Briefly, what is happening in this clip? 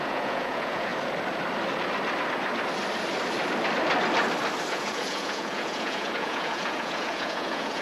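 BR Standard Class 4 2-6-4 tank steam locomotive and its train running through a station at speed, wheels rattling on the track.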